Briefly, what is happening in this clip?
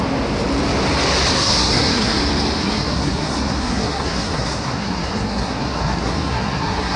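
Road traffic noise.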